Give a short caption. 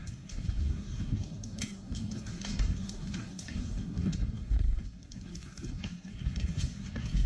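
Eurasian tree sparrows feeding at a metal tray of sunflower seeds: a steady patter of quick taps and clicks from beaks pecking and seeds, with wing flutters and a few brief chirps.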